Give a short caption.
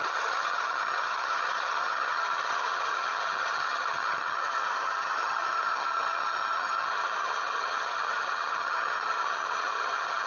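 Rivarossi HO-scale E402 electric locomotive model with a sound decoder, its small onboard speaker playing a steady hissing whir of electric-locomotive running sound.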